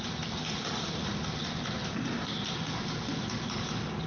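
Water and calcium hydroxide powder being shaken hard in a capped plastic juice bottle: a quick, rhythmic sloshing, several strokes a second. The powder is mixing into the water to form the milky suspension that becomes limewater.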